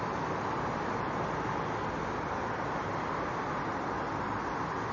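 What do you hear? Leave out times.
City street traffic ambience: a steady wash of road traffic noise.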